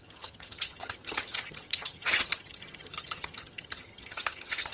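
Plastic wrapper of a coconut bar crinkling as it is handled and pulled open, a run of irregular crackles with a louder burst about halfway through.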